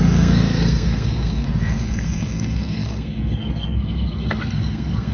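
Outdoor background noise: a passing vehicle's engine hum fading out about half a second in, then a steady low rumble with a couple of brief, faint high chirps.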